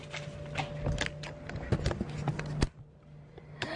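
Handling noise as a box of chocolate-dipped strawberries and the camera are moved: a few scattered clicks and knocks, the sharpest about three seconds in, over a steady low hum.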